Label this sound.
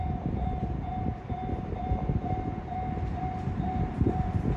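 level crossing bell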